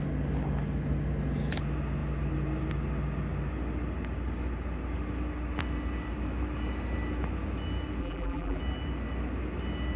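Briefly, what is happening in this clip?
Diesel engines of heavy construction machinery running steadily, with a few sharp metallic clanks.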